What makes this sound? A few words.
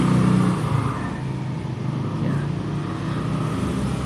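vehicle engine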